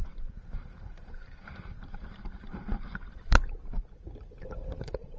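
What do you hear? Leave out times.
Kayak paddling heard through a camera mounted on the hull: water sloshing and splashing around the boat with the paddle strokes.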